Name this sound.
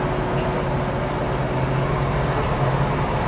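bus engine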